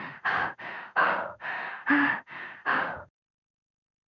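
A young woman breathing rapidly and heavily: each sharp breath in is followed by a softer breath out, about one pair every 0.8 seconds. The breathing stops about three seconds in.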